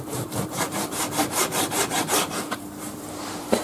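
Kitchen knife sawing back and forth through raw pork tenderloin on a plastic cutting board, a quick, even run of soft strokes that stops about three seconds in. A single light knock follows near the end.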